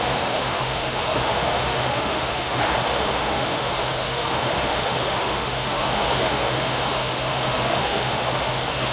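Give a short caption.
Air rowing machine's flywheel fan whooshing steadily under continuous rowing, swelling and easing in a slow rhythm with the strokes.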